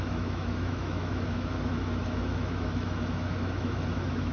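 Steady low mechanical hum of room noise, even and unchanging, with no distinct sounds standing out.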